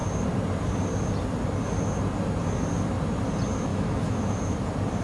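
An insect chirping in a regular rhythm, a short high buzzing note about once a second, over a faint low steady rumble.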